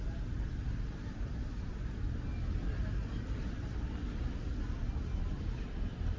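Outdoor city ambience: a steady low rumble, with faint voices in the background.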